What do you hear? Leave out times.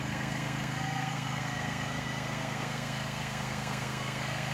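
Kubota RCK54P-400Z zero-turn mower's engine running steadily at an even speed.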